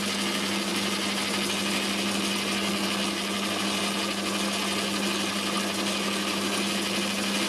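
Small homemade watchmaker's lathe running under motor power through its newly made change-gear train and leadscrew, with a steady motor hum under the whirr of the spinning gears. It is a trial run of the screw-cutting gearing, which is working okay. The sound cuts off suddenly near the end.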